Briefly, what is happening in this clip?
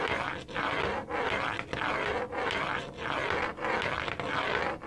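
Marshmallow tip of a folding white cane sweeping across a tile floor.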